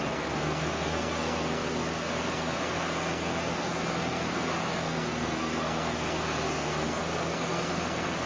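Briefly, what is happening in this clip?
Mudry CAP 10B's four-cylinder Lycoming engine and propeller, heard from inside the cockpit over loud rushing airflow.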